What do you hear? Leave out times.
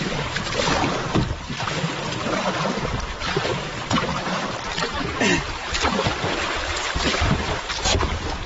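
Canoe being paddled on a river.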